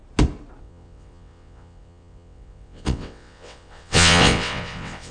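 A barred steel cell door being shaken and banged by hand: a short knock, a faint click, then a loud clanging bang about four seconds in that rings out.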